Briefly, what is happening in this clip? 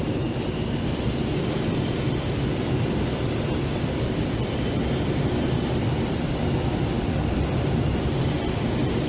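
Steady, loud rush of airflow over a glider's canopy in flight, mixed with the distant drone of the tow plane's propeller engine ahead.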